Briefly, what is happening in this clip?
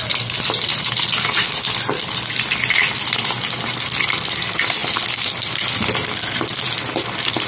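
Kibe (bulgur and ground-beef croquettes) deep-frying in a pot of hot oil: a dense crackling sizzle that starts as they go into the oil.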